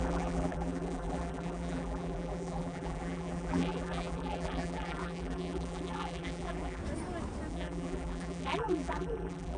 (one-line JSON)
{"title": "Flushing, Queens, NY, USA - Sidewalk Life Outside Main Street Food Court", "date": "2017-03-04 12:20:00", "description": "Sidewalk life outside Main Street Food Court, including a good example of the continual airplane traffic overhead", "latitude": "40.76", "longitude": "-73.83", "altitude": "12", "timezone": "America/New_York"}